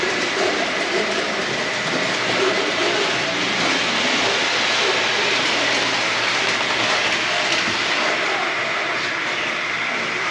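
A train running on its track: a steady rolling noise with clatter, without a break.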